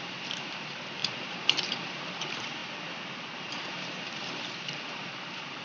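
Light plastic clicks and taps as a paintbrush and fingertips touch the clear plastic cover of a watercolour paint tray in a plastic art case, over a steady hiss. The clicks are scattered, with a quick cluster about one and a half seconds in.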